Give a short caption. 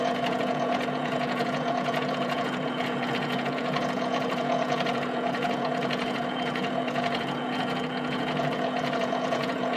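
HP 7585B pen plotter drawing Ben Day dots: a rapid, unbroken run of pen taps on the paper over a steady hum from its drive motors.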